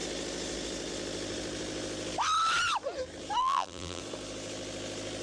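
Kipor diesel standby generator running steadily. About two and a half seconds in a woman gives a loud, high-pitched scream lasting about half a second, then a second, shorter shriek, startled by what she took for a croaking lizard.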